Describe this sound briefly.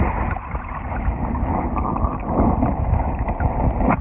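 Muffled rushing and rumbling of river water picked up by a phone microphone held underwater, with a few sharp knocks.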